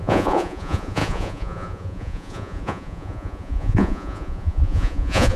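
Irregular footsteps and knocks on a rubble-strewn floor, about half a dozen sharp steps or bumps spread unevenly, the clearest near the start, about four seconds in and about five and a half seconds in.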